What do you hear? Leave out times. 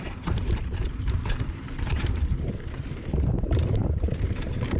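Wind rushing over the action-camera microphone and the tyres of a Trek Slash 8 mountain bike rolling fast over a dirt and gravel trail on a descent, with frequent sharp knocks and rattles from the bike over bumps.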